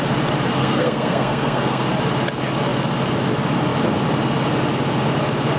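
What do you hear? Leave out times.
Steady engine and traffic noise with indistinct voices of people nearby.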